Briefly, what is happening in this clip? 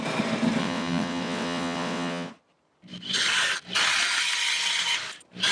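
A few short knocks from a walnut blank being handled and seated in a metal lathe chuck.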